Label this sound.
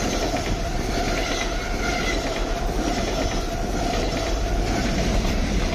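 passenger train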